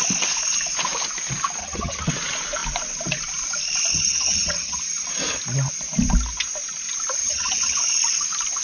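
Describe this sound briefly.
Night-time chorus of insects: a steady high buzz.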